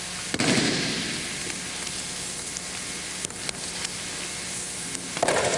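Two loud thuds of a thrown aikido partner's body slapping down on a wooden gym floor in breakfalls, about half a second in and again near the end, each echoing briefly in the hall. Steady tape hiss and a faint hum underneath.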